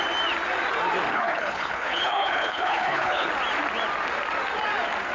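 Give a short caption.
Audience applauding, with many voices calling out over the clapping.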